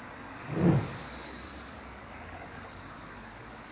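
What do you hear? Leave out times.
Road traffic ambience: a steady low rumble.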